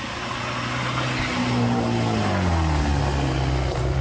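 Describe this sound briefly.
Lifted off-road 4x4 driving through a flooded ford: its engine and the splashing water grow louder as it approaches, loudest as it passes close by, with the engine pitch falling as it goes past.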